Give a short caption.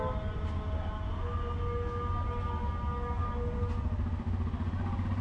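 Busy street traffic: auto-rickshaw and car engines running close by, giving a steady low rumble.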